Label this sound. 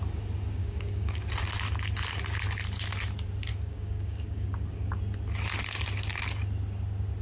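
chocolate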